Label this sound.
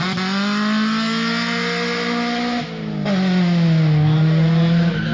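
car burnout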